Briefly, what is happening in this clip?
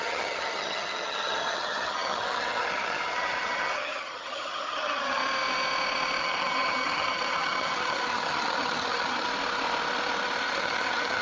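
Milwaukee M18 FUEL 2727 brushless cordless chainsaw cutting through a wet oak log, a steady high electric whine with the chain rasping through the wood. The pitch sags several times as the bar is forced hard into the cut.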